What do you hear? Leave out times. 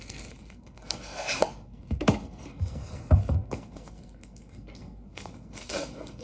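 Cardboard trading-card factory-set boxes being opened and plastic-wrapped card packs handled: irregular crinkling and rustling in short spells.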